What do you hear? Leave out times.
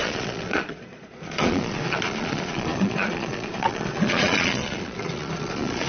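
Tomra T-70 reverse vending machine taking in plastic bottles one after another: a steady machine hum with repeated knocks and clatters as each bottle is pushed in and carried off by the intake.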